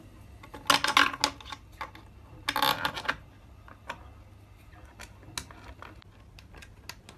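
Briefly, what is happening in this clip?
Plastic capacitor clamps and their small screws being handled and fitted onto studs on an aluminium plate: scattered clicks, taps and short scrapes.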